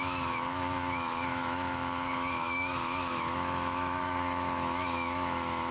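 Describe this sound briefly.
Backpack brush cutter's small petrol engine running steadily under load while cutting grass.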